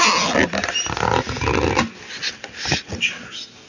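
A dog vocalizing close to the microphone, loudest in the first two seconds and then fading, with a few sharp knocks.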